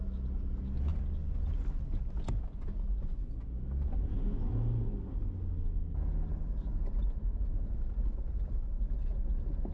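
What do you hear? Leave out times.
A 4x4's engine running under load as it drives a rough dirt track, heard from inside the cabin, its note rising and falling. Sharp knocks and rattles come from the vehicle over the bumps.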